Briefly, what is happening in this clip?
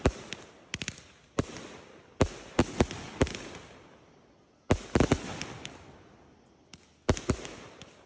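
Backyard aerial fireworks going off in quick volleys.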